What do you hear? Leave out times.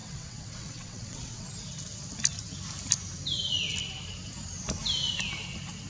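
Baby monkey crying.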